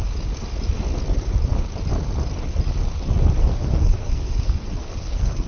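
Bicycle riding on a paved path: a steady, uneven low rumble of wind buffeting the microphone along with tyre noise on the asphalt.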